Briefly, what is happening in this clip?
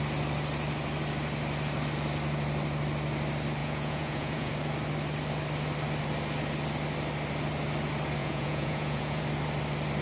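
Large sawmill band saw running steadily between cuts, not in the wood.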